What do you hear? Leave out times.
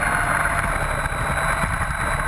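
Motor and propeller of a radio-controlled T-28 Trojan model airplane running while it taxis on the runway, over a steady low rumble.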